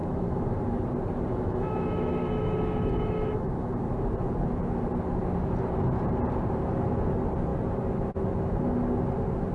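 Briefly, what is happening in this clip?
Steady car engine and tyre noise heard inside the cabin while driving on a highway.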